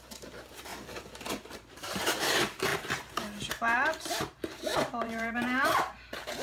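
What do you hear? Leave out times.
Ribbon being pulled through holes in a cardboard box while the box and its flaps are handled.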